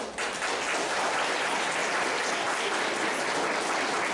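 An audience of children applauding, starting suddenly and holding steady.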